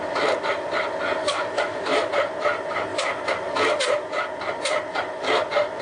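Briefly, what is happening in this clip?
Milling machine driving a custom-made triple-start gear hob that cuts the teeth of a worm wheel by free hobbing, the wheel being turned by the hob itself. A steady machine hum runs with quick, uneven ticking and scraping as the hob's cutting edges take chips.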